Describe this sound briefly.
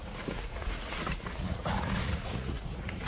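Mountain bike ridden over a rocky trail: irregular knocks and clatter as the tyres drop over rock and crunch through dry leaves, with the bike rattling and a steady wind rumble on the microphone.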